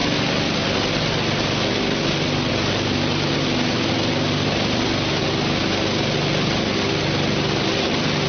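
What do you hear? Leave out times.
Tire recycling line machinery running: a steady, loud mechanical din with a few steady hums underneath.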